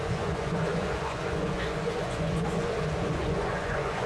Sound effects > Natural elements and explosions
Water flowing in an Urban Stormwater drain. Moderate flow from the overflow of a Urban wetland pond.